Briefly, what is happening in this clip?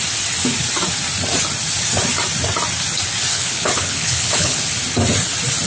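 Spatula stirring and tossing fried tempe, peanuts and anchovies around a wok over a steady sizzle, with frequent irregular clicks and scrapes of the spatula against the pan.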